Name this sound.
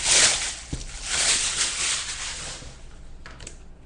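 bubble wrap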